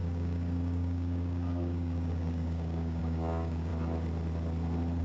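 Seaplane's turboprop engine and propeller running at a steady pitch, heard from inside the cabin: a low, even drone.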